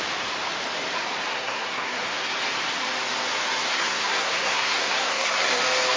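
Steady hiss of rain and traffic on a wet city street, growing a little louder in the second half as a vehicle's hum comes in.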